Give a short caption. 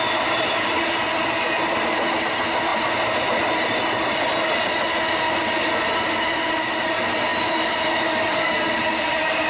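Amtrak Northeast Regional electric passenger train's cars passing at speed: a loud, steady rush of wheels on rails with several steady whining tones.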